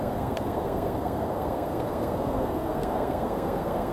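Steady rushing of water pouring down a dam spillway into the river below, with a few faint clicks.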